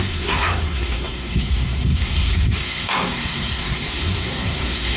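Pork tenderloins sizzling in oil on a hot Blackstone steel flat-top griddle while they are turned with tongs. There are a few low thumps in the middle and a sharp click about three seconds in.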